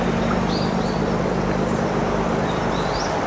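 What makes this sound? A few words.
outdoor ambience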